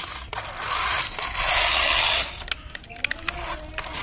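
Homemade RC off-road car's knobby tyres crunching and scraping over dirt and loose stones as it climbs, in uneven surges, loudest about two seconds in and easing off near three seconds.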